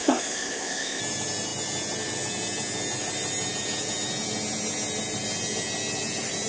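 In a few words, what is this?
washing machine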